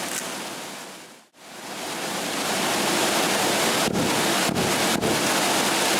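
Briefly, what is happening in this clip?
Steady rush of a waterfall and river.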